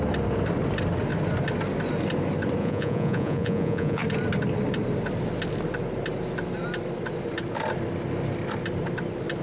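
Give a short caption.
Car engine and road noise heard inside the cabin, with the turn indicator ticking steadily as the car turns left at a junction.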